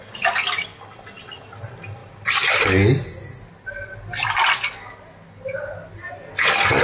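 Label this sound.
water pouring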